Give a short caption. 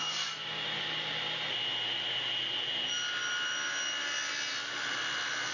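Table saw running with a steady whine.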